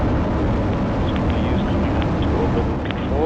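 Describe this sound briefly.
Atlas V rocket's RD-180 kerosene–liquid-oxygen main engine at full thrust during liftoff and early climb: a steady, deep rumble with no break.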